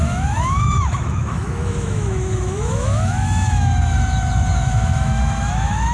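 Freestyle FPV quadcopter's brushless motors whining, the pitch following the throttle: a sharp climb and drop about half a second in, a dip, then a rise that holds high and climbs again before falling near the end, over a low rumble.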